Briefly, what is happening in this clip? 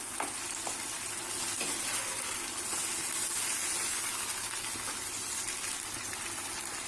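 Meat and potato curry sizzling faintly in a non-stick pan while a ladle stirs it, with a couple of sharp clicks of the ladle against the pan.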